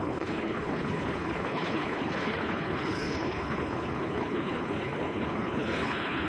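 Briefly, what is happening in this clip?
Steady mechanical rumble and hiss with a thin steady whine.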